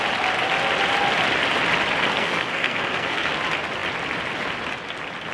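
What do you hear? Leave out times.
Large audience applauding.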